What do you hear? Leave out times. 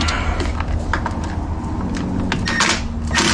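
Milwaukee cordless ratchet on intake manifold bolts: a string of sharp ratcheting clicks.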